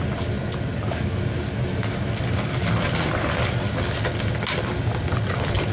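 Steady low hum of room noise with a few faint clicks, a sharper click about four and a half seconds in and a dull thump shortly after.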